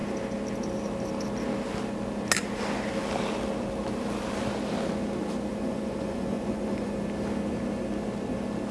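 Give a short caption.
Steady low mechanical hum of room ventilation.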